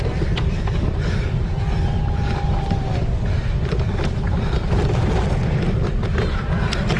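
Heavy wind buffeting the microphone of a cyclocross rider's camera while riding, with scattered sharp clicks and rattles.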